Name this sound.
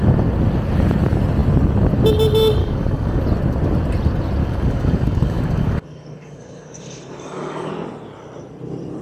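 scooter ride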